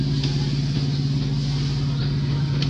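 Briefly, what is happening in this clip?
A steady low drone from a running motor, like an idling engine, holding one pitch throughout. Faint high chirps recur above it.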